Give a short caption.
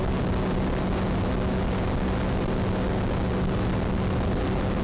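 Flexwing microlight trike in cruise flight: the engine runs with a steady hum, under a constant rush of wind in the open cockpit.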